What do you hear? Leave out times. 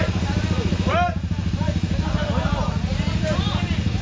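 A motorcycle engine idling steadily with an even, low pulse, while people talk over it.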